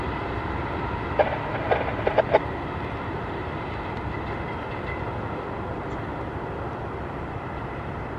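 Diesel locomotive pushing a passenger train away, its engine running steadily and slowly fading, with a few sharp clicks about a second and a half to nearly two and a half seconds in.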